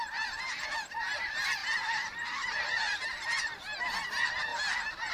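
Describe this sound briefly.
A huge flock of snow geese calling overhead: a dense, continuous din of countless overlapping honks.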